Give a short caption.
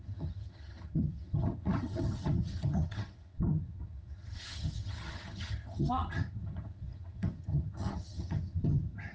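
A person in a judogi rolling from shoulder to shoulder on a wooden floor: dull thuds of the body landing on the boards.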